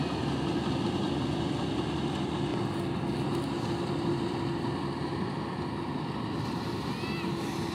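Combine harvester cutting rice, its engine and machinery running at a steady load with a constant hum.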